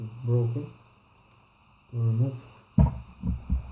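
Handling of a plastic laptop case on a wooden table: a sharp knock about three seconds in, then several dull thumps, as a small black cover piece is pried off a corner of the case's underside.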